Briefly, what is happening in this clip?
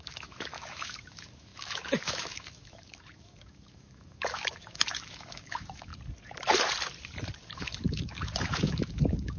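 Hands sloshing and splashing through shallow muddy water, in irregular bursts with short quiet gaps between them.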